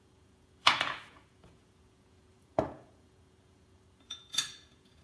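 Two sharp knocks, then two lighter clicks a little later, as the barrel retaining block is fitted into a Steyr AUG receiver. The block now seats without force.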